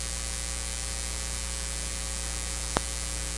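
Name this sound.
mains hum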